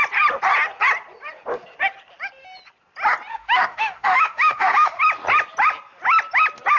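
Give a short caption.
Sled dogs barking in quick, overlapping volleys of high-pitched barks.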